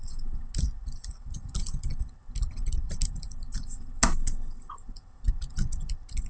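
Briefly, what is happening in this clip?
Continuous typing on a laptop keyboard: a dense, irregular run of key clicks with brief lulls.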